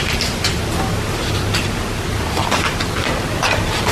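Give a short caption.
Pages of a large paperback textbook being turned and smoothed by hand: faint, irregular papery rustles and light ticks.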